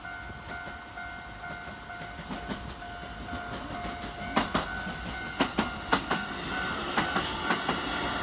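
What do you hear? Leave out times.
Japanese level-crossing warning bell ringing steadily while a Keikyu 1000-series train runs past, its wheels clicking sharply over rail joints.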